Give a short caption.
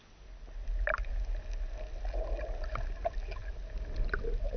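Muffled rush and slosh of water around a camera held under the surface.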